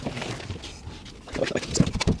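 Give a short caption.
Plasterboard sheets being handled against timber stud framing.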